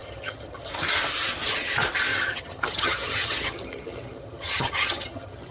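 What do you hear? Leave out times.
Pages of a paper album photobook being turned one after another by hand.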